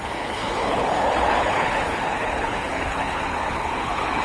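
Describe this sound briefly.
Steady rushing noise of street traffic and wind on the microphone while riding among cyclists.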